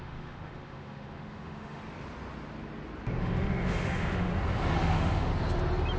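Audi S4's turbocharged V6 engine running steadily at a distance. About halfway in it grows sharply louder as the car drives past close by, engine note and tyre noise together.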